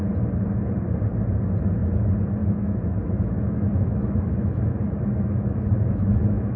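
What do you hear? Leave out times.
Car being driven at a steady pace: engine and road noise heard from inside the cabin as a steady low rumble.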